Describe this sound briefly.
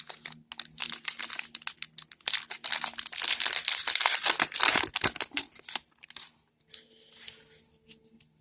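Foil wrapper of a Panini Mosaic football card pack being torn open and crinkled by hand.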